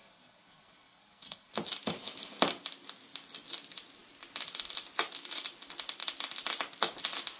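Stylus of a 1964 KLH Model 11 portable phonograph's Garrard turntable set down on a vinyl record about one and a half seconds in, then irregular crackle and pops as it rides the lead-in groove.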